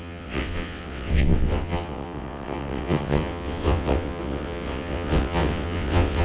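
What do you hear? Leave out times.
Nankai Koya Line electric commuter train running alongside the platform, its wheels clacking repeatedly over rail joints and points over a steady low rumble.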